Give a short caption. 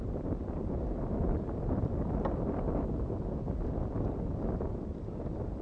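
Steady wind buffeting the microphone as a low rumbling noise, with a few faint clicks.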